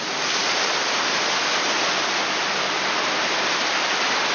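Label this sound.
rushing noise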